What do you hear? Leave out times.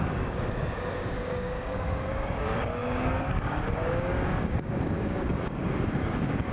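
Yamaha FZR1000 sport bike's inline-four engine running while riding, its pitch rising several times as the bike accelerates.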